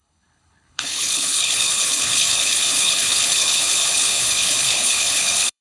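Lego Technic plastic gear train, motor-driven, whirring steadily with a gritty mechanical grind. It starts suddenly about half a second in and cuts off abruptly shortly before the end.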